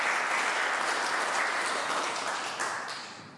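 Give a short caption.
A small crowd applauding.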